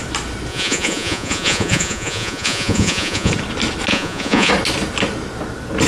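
Screwdriver tightening a brass terminal screw on an electrical outlet to clamp the wire: a faint, irregular run of small clicks and scrapes, with a few louder knocks past the middle.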